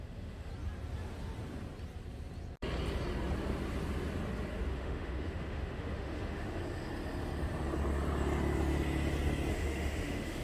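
Outdoor road traffic: a steady low rumble of passing cars and motorbikes, with a vehicle swelling louder and passing close later on. The audio briefly cuts out a little over a third of the way through.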